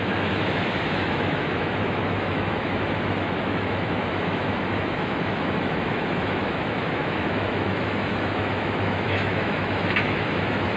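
Steady rushing, rumbling noise with a low hum underneath, unchanging throughout; two faint short clicks near the end.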